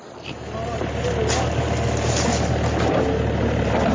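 Excavator engine running at a steady idle, a low hum that fades in over the first second.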